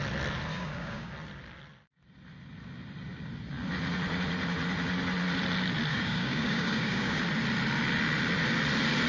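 Many racing ATV (quad) engines running together. The sound fades out to silence about one and a half seconds in, then comes back about three and a half seconds in as a louder, steady sound of a whole pack of quads revving.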